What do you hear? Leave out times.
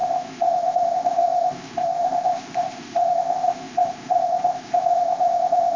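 Morse code sidetone from a Yaesu FT-950 transceiver's built-in keyer, worked from a touch key's brass paddle pads: a single steady tone of about 700 Hz sent as quick dots and dashes in short groups.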